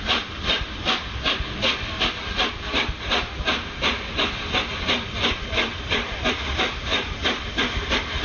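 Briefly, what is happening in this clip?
Peppercorn A1 Pacific steam locomotive 60163 Tornado's three-cylinder exhaust beating as it pulls away with its train, the chuffs steadily quickening as it gains speed. Steam hisses under the beats.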